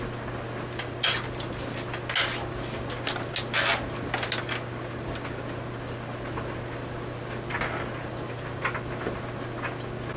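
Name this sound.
clothes dryer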